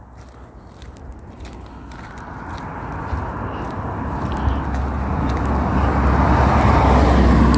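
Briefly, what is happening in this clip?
A car approaching on the road.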